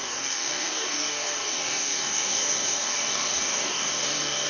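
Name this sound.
vacuum cleaner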